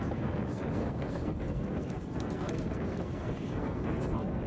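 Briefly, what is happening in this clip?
Steady wind buffeting the microphone, a dense low rumble throughout.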